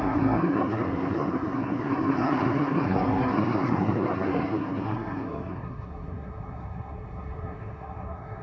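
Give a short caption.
Jet aircraft engine noise at an airport: a loud, steady rush.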